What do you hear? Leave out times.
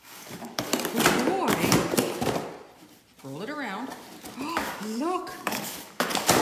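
A Great Dane pawing at and biting a small cardboard shipping box, knocking it about: a run of thuds and cardboard knocks.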